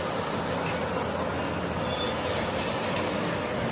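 Steady noise of heavy machinery at an earthworks site: the diesel engines of an excavator and dump trucks running, with city traffic behind.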